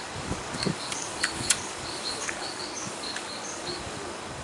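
A small bird chirping in a quick series of short, high notes over a steady outdoor hiss, with a few sharp clicks, the loudest about one and a half seconds in.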